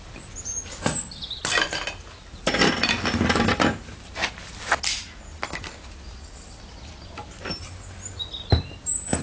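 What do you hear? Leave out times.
Hatchet splitting thin wooden slats into kindling on concrete.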